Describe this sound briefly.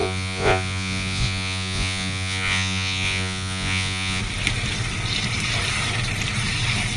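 Onions and spice paste frying in oil in a pan, sizzling steadily while a spatula stirs and scrapes them.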